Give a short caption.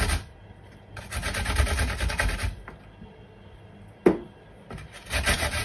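Fresh ginger root being grated on a metal box grater.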